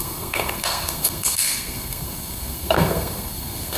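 Sharp plastic clicks and taps, about five in quick succession in the first second and a half, from handling a handheld radio and its battery pack, then a dull knock and rustling as hands reach into a cardboard box.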